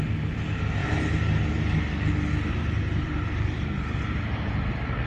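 Steady, low engine hum with no change in pace.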